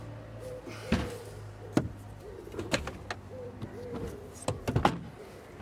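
A string of sharp knocks and clunks from hard objects being moved about in the back of an open car, several coming close together about five seconds in, over a steady low hum.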